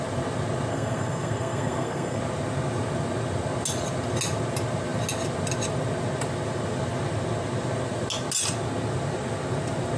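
Metal spoon clinking against the rim of a ceramic bowl and pan as beaten egg is scraped out into boiling stock. The light clinks start about four seconds in, with a louder pair near the end, over a steady hiss.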